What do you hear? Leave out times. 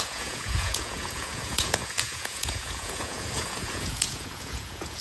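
Split firewood burning in a metal fire bowl, crackling with about a dozen sharp, irregular pops over a low rumble.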